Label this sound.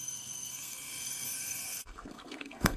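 kayak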